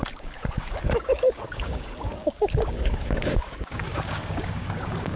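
Underwater bubbling, clicks and knocks picked up by a GoPro in its waterproof housing just after a jump into the sea. About three and a half seconds in, this gives way suddenly to a steady low hum.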